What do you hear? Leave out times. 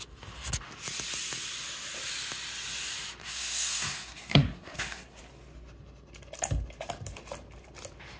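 A dog snuffling and licking at a potato chip on a wooden tabletop.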